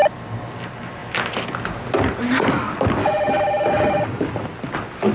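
A telephone ringing twice with a pulsing, trilling ring: a short burst at the start and a longer one of about a second midway. Knocks and clatter come between the rings, and there is a louder clunk near the end as the phone is picked up.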